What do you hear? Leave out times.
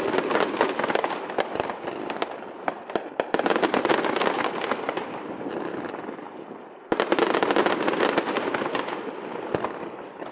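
Aerial fireworks bursting in rapid volleys.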